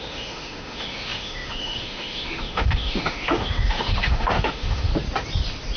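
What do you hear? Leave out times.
Small birds chirping, with scattered knocks and clicks.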